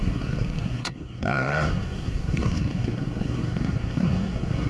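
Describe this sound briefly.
Dirt bike engine running on an off-road trail and revving up and down, heard from a helmet-mounted camera.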